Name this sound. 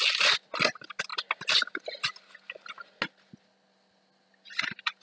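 foil wrapper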